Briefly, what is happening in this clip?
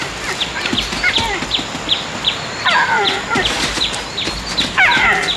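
Animal calls.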